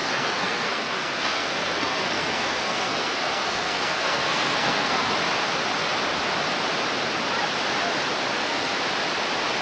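Ocean surf breaking along the shore, a steady, even rushing.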